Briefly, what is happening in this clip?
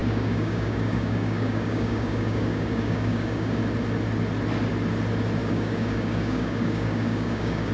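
Steady mechanical hum with a low drone, like a ventilation fan running, unchanged throughout.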